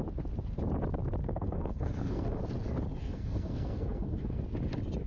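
Wind buffeting the microphone outdoors: a loud, steady, low rumble with no distinct events.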